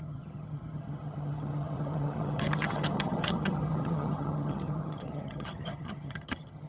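Low engine hum of a motor vehicle that swells and then fades, as of a car going past, with a few sharp clicks about halfway through.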